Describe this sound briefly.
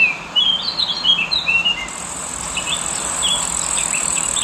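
Many small birds chirping and singing in a busy chorus. A thin high buzz comes and goes several times, with brief stretches of low rumble beneath.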